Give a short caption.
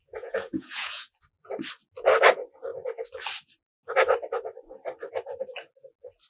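Fountain pen nib scratching across notebook paper in short, irregular strokes, with brief pauses between words.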